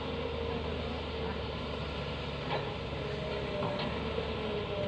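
Heavy diesel machinery, Tata Hitachi excavators loading a Volvo 460 mining tipper, running steadily with a low hum and a faint wavering whine. There are two short knocks, about two and a half and three and a half seconds in.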